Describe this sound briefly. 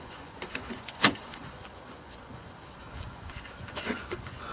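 Gloved hands working a ribbed auxiliary drive belt onto the engine's pulleys: rubbing and scraping of rubber and glove.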